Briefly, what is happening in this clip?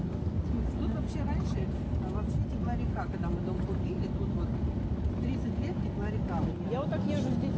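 Small SUV's cabin noise: the engine and tyres on a rough, snow-covered dirt road, a steady low rumble heard from inside the car.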